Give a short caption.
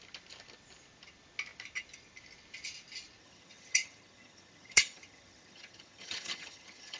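Short spells of rustling and pattering as a plastic bag of bird seed is handled and seed is poured into hanging garden bird feeders.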